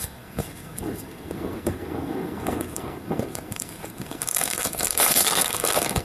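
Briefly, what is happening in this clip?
Foil wrapper of a Magic.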